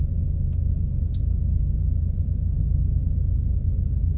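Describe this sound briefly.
A steady low rumble that holds an even level throughout, with a few faint clicks scattered through it.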